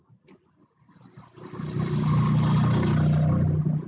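A loud, steady engine-like rumble, as from a motor vehicle running close by. It builds up about one and a half seconds in, holds steady, and drops away near the end.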